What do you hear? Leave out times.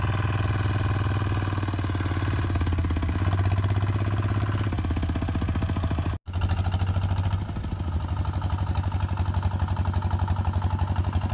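Kubota two-wheel hand tractor's single-cylinder diesel engine chugging steadily under load as it hauls a trailer of cassava stems over rough ground.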